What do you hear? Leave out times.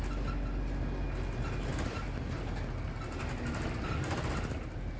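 Bus engine and road noise from a Hedingham and Chambers bus on the move. The engine note rises and falls in steps as the bus pulls away and changes gear.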